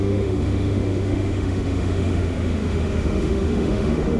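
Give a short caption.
Kawasaki Ninja ZX-6R inline-four engine pulling through the gears.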